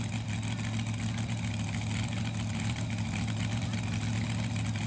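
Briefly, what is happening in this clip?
Modified V8 pulling tractor engine idling with a loud, steady low note.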